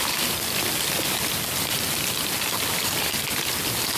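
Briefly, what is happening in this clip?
Dubia roaches crawling over cardboard egg crate and an orange slice.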